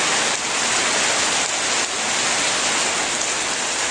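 Very heavy rain pouring down, a loud steady hiss.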